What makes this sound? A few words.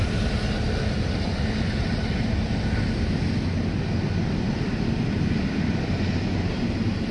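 freight train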